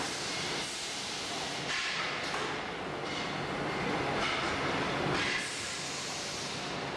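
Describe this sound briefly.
Motorcycle wheel rim roll forming machine running, its rollers forming a steel strip into a rim profile: a continuous loud mechanical clatter and hiss whose texture shifts abruptly a few times.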